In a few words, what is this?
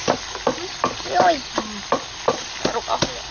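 knife chopping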